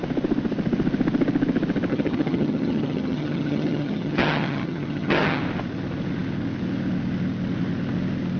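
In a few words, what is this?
helicopter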